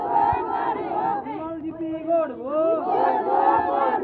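A crowd of villagers, mostly women, shouting rally slogans together, many voices overlapping. The shout comes in two loud rounds, the second near the end.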